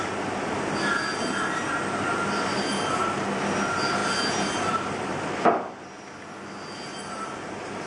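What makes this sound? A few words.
carving knife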